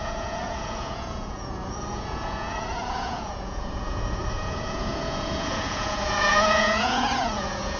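Brushless motors and propellers of a 250-size quadcopter whining in flight, heard close from its on-board camera. The pitch wavers with the throttle and swells up then falls about six and a half seconds in. The quad is flying with a vibration that the pilot places as side to side in both front motors.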